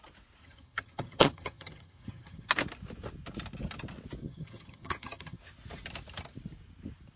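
Plastic dashboard trim panel of a 2017 Honda Ridgeline being pried off: its retaining clips pop loose with sharp snaps, the loudest about one and two and a half seconds in, then a run of small clicks and rustling as the panel is worked free.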